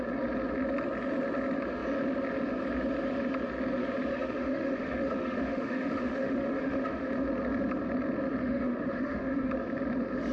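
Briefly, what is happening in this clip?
Steady droning hum with wind and rolling noise, picked up by a camera mounted on a bicycle riding at a constant pace; the level and pitch stay even throughout.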